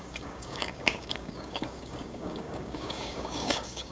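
Close-up mouth sounds of a man eating mutton in a spicy gravy with his hands: chewing with wet clicks and lip smacks. Near the end, a cluster of smacks as he puts his gravy-covered fingers to his mouth.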